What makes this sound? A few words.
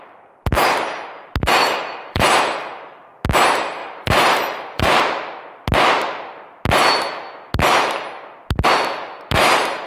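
pistol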